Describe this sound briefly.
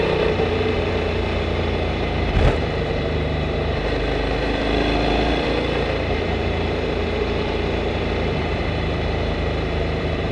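Honda Integra NC750D's parallel-twin engine running, heard from a microphone under the seat.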